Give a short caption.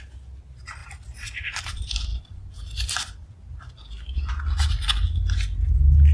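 Stack of die-cut paper stickers handled close to the microphone: a few light paper taps.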